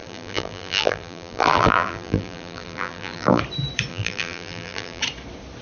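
A scatter of light clicks and knocks from small objects being handled, the loudest a sharp knock about one and a half seconds in, followed by smaller ticks.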